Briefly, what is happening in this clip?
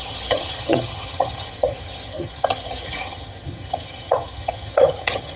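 Mushrooms and garlic frying in oil in a pan and stirred with a wooden spoon.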